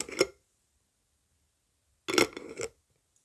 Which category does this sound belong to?
Sound effects > Objects / House appliances